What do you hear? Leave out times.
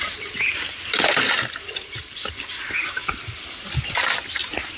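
Irregular knocks and clinks of hard objects.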